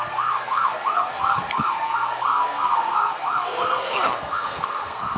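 Emergency-vehicle sirens: one yelping up and down about three times a second, with a second, slower wailing tone gliding under it.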